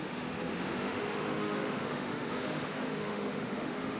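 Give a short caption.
Street traffic.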